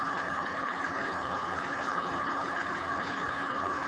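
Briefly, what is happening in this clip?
Aerocruiser SA-1100 hovercraft running steadily under way, its engine and fan giving a continuous drone with a few held tones over a rushing noise.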